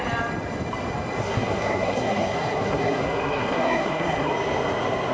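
Washington Metro (WMATA) train moving at the station platform: a steady rumble with a high whine over it and a middle tone that rises slightly in pitch.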